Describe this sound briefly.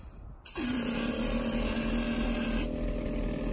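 Cork-coating spray rig running: a spray gun hissing over a steady motor hum, in four long bursts with brief breaks between.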